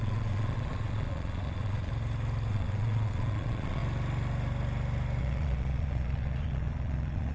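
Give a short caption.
Engine of a motor vehicle running steadily at a low, even speed while travelling alongside the riders, with road and wind noise.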